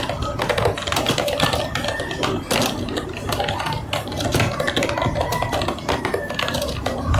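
Rapid, irregular clicking and tapping throughout, with faint voices in the background.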